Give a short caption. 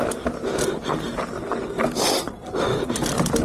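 Mountain bike riding fast down a rocky dirt trail: tyres running over dirt and loose stones while the bike rattles and knocks over the bumps.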